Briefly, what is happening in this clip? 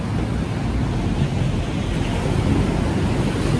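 Steady rush of small sea waves breaking and washing up the shore.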